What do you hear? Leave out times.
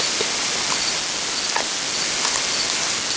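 Dog gnawing a corn cob: a few short, sharp crunches.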